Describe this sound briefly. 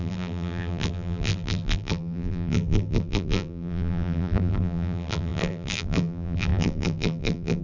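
Hand tools working metal at a Jeep Cherokee XJ's steering knuckle.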